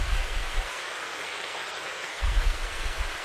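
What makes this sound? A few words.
background hiss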